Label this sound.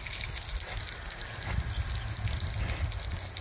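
piglet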